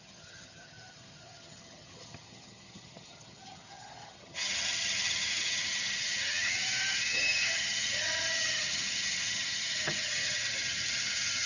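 Drum filter's backwash spray switches on about four and a half seconds in: a sudden, steady hiss of water jets spraying the drum screen, with a faint low hum underneath.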